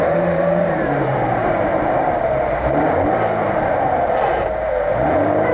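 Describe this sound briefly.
Lada Niva (VAZ-2121) four-cylinder engine revving up and down again and again as the car works its way through deep mud ruts.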